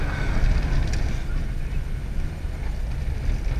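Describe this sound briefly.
A car engine running under load inside the cabin, with continuous tyre-on-ice and wind noise as the car slides sideways on a frozen lake.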